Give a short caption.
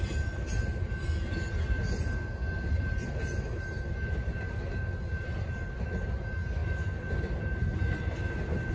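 Double-stack intermodal container cars rolling past at speed: a steady low rumble of wheels on rail, with a continuous high-pitched wheel squeal and scattered clicks.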